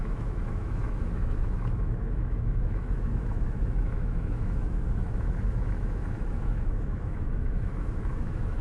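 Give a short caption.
Steady low rumble of a car driving, engine and road noise blended into one even drone with no change in pitch.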